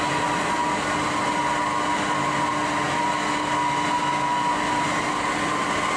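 Steady hum of a large hydraulic forging press in the shop, with a thin constant whine over a hiss.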